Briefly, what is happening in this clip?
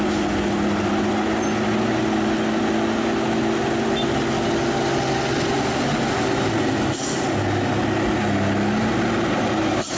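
Heavy diesel trucks driving past on a wet road, engines running steadily under load with a pitch that drifts slowly up and down, over steady tyre noise.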